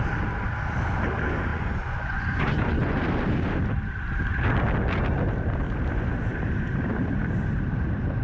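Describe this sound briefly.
Loud, steady wind rumble buffeting the microphone of a camera on a road bike being ridden at speed.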